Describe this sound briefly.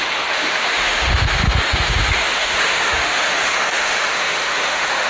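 Aravaipa Creek running, a faint, steady rush of flowing water.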